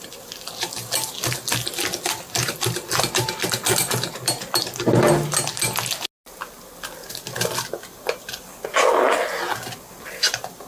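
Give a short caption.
Kitchen prep in short cuts: a utensil clinking and scraping against a glass mixing bowl as a batter of new onion, garlic chives and cheese is mixed.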